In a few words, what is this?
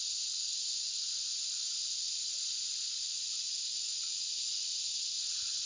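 insects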